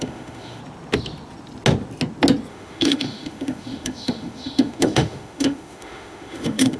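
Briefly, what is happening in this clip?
Steel 14 mm combination spanners clinking and tapping against the locked top nuts on a rear shock absorber's piston rod as the nuts are broken loose and the top nut is taken off.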